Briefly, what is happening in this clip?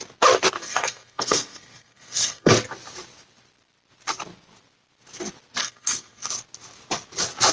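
Zipper of a fabric-covered drone carrying case being pulled open in several rasping stretches, with clicks and rubbing from the case being handled.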